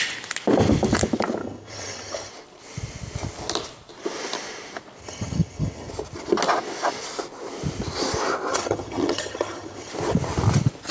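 Tape pulled off a roll in short ripping strokes and pressed down by hand onto a plastic trunk-lid liner, with scattered light knocks and rustles from handling the panel and wire.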